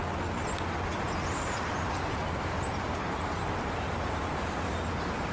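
Amtrak GE P42DC diesel-electric locomotive approaching, its engine giving a steady low rumble.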